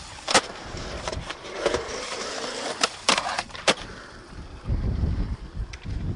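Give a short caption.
Skateboards on concrete.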